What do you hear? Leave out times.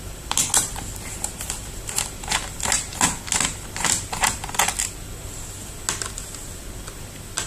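Small screwdriver loosening the Phillips screws of a laptop's bottom cover, making a run of small irregular clicks and ticks as the tip works in the screw heads.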